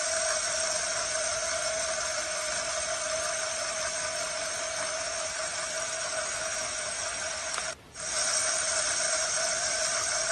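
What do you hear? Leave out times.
Fidget spinner spinning.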